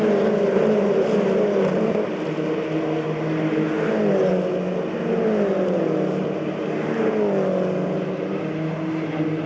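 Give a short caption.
A pack of MINI Challenge race cars passing close by at speed, one after another, each engine note dropping in pitch as it goes past.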